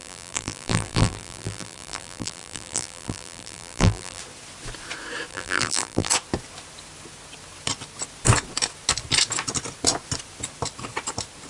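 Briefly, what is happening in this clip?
Small plastic LEGO pieces clicking and rattling as they are picked up and pushed about with metal tweezers, in irregular taps.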